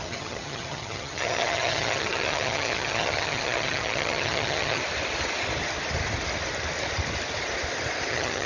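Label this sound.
river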